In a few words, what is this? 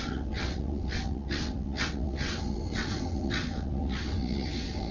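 hairbrush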